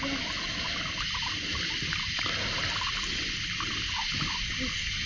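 Steady night chorus of insects and frogs, with faint dripping and trickling of water.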